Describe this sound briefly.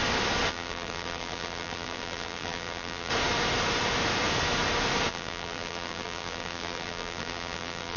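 Loud steady hiss.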